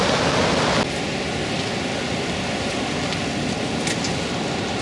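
Steady rushing noise of river water pouring over a weir, mixed with light rain falling, turning a little softer about a second in, with a few faint ticks.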